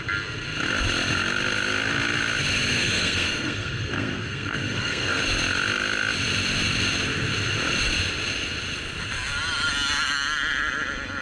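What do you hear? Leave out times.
Dirt bike engine under hard riding, revving up and dropping back again and again as the rider opens and closes the throttle.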